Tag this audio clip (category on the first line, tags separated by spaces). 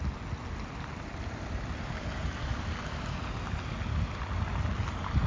Sound effects > Vehicles
automobile car outside vehicle